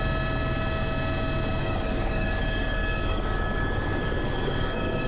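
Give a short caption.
Helicopter running steadily in flight.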